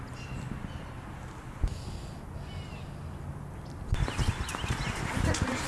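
Outdoor background with a low steady hum and a few faint, short high chirps. About three and a half seconds in, a sudden sharp knock, after which the background turns louder and noisier with scattered low thuds.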